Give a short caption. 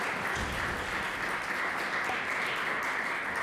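Audience applauding steadily: dense, even clapping from a room full of people.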